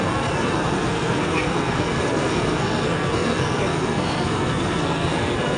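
Steady low rumbling noise outdoors, with a few faint short chirps.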